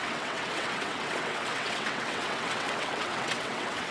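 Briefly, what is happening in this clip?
Steady splashing of water spilling over a fountain's ledge into a shallow pool.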